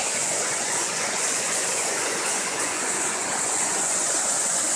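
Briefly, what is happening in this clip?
A shallow waterfall: white water rushing down smooth rock slabs, a steady loud rush with no breaks.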